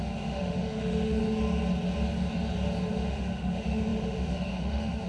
contact mic on Metro entry railing, Istanbul
escalators provide a constant drone that resonates in a railing at the entry to the Metro
20 February, 13:11